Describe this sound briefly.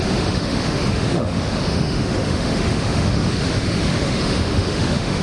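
Steady, loud rushing of a flooded river, mixed with wind buffeting the microphone.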